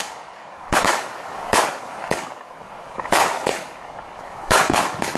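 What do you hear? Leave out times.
Aerial fireworks display.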